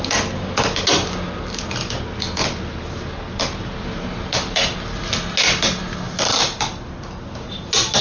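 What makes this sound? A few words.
packing tape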